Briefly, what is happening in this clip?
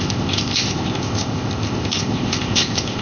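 Small metal airsoft cartridge shells clicking and tapping as they are handled and pushed into a Marushin Glock 21 magazine: irregular sharp clicks.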